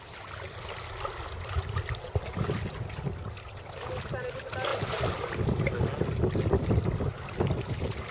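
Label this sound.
wind and water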